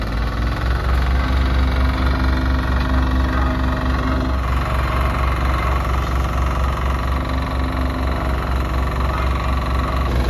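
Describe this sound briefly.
Walk-behind double-drum vibratory roller with a Yanmar single-cylinder diesel engine running steadily as it rolls over broken rubble and gravel, with a fast, even low pulse.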